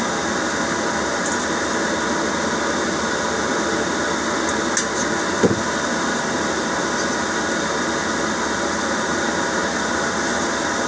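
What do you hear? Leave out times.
A steady hiss with a faint hum runs throughout. A few light clicks and taps come from the aluminium diesel-heater housing and its small parts being handled.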